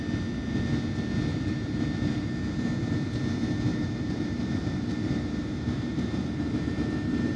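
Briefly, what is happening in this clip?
Steady engine and airflow noise inside a passenger airliner's cabin in flight: a constant low drone with faint steady whining tones above it, unchanging throughout.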